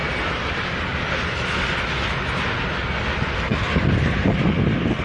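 Freight train of covered hopper cars rolling past: a steady rumble and hiss of wheels on rail, with a few irregular low thumps in the last two seconds.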